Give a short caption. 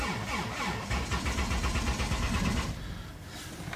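A few short beeps.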